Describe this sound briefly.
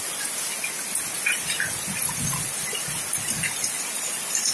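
Steady rain falling on trees and a wet yard: an even hiss with scattered ticks of single drops landing close by.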